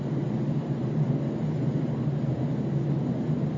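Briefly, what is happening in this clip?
Steady low hum of a machine running.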